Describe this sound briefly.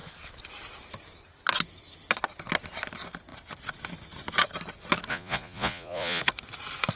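Dry leaf litter and sticks crackling, snapping and scraping as they are moved and stepped on, in irregular sharp clicks with rustling between.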